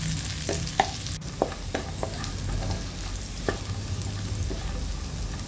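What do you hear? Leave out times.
Chopped garlic, chillies and crispy pork belly sizzling in hot oil in a nonstick wok while a wooden spatula stirs them, with occasional sharp knocks and scrapes of the spatula against the pan. This is the garlic and chillies being stir-fried until fragrant.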